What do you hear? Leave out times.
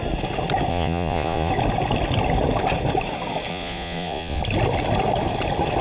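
Scuba regulator exhalation bubbles gurgling, heard underwater through the camera housing.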